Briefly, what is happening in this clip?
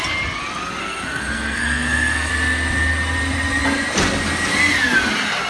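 Peterbilt 320 automated side-loader garbage truck with a compressed-natural-gas engine at work: the engine revs with a rising and falling hydraulic whine as the arm cycles.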